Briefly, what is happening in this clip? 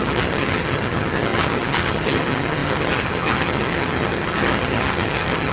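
Tank cars of a freight train rolling past: a steady clatter of wheels over the rail joints, with high wheel squeal coming and going.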